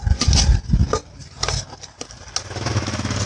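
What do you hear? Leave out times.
Plastic bottle being cut with a small knife along a scored line. Sharp knocks and crackles of the thin plastic being gripped and turned come first.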